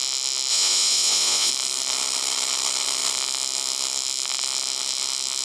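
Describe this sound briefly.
AC TIG welding arc on aluminum from a Longevity Tigweld 200SX welder: a steady buzz.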